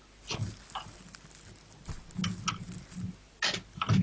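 A quiet stretch broken by a few faint, brief noises: short clicks or breaths, and a low murmur about halfway through.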